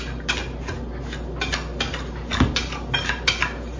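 Metal utensil stirring a dry spice rub in a stainless steel mixing bowl, with light, irregular clinks and scrapes against the bowl several times a second.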